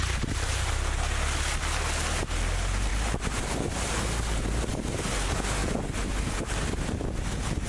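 A car driving through a deep flooded rut: water splashing along the car's side over a steady low engine rumble, with wind buffeting the microphone.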